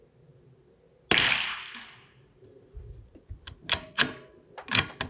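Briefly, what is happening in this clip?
A single suppressed shot from a .22 LR rifle fitted with an A-TEC suppressor, firing subsonic SK Standard Plus ammunition (327 m/s).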